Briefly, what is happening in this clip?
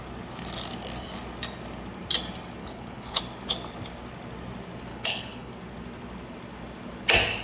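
A ratchet and a combination wrench working the seized rear sprocket bolts of a mini bike loose: irregular metallic clicks and clanks of tool on bolt.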